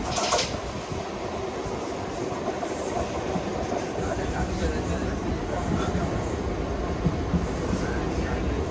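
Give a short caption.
Mumbai suburban electric local train running on the rails, heard from its open doorway: steady wheel-and-rail running noise with wind, and other trains passing on the next track.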